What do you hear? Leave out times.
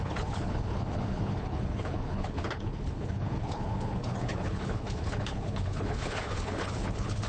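Mitsubishi Lancer Evo's turbocharged four-cylinder engine running hard at stage speed, heard from inside the cabin, its pitch rising and falling with the throttle. Gravel and stones tick and rattle against the car throughout.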